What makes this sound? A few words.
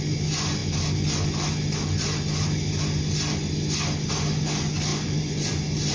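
stirring vermicelli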